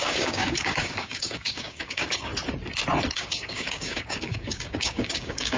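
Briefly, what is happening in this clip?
Table eating sounds: metal spoons clinking against glass cups and chopsticks tapping on plates, mixed with sipping and slurping of thick corn soup.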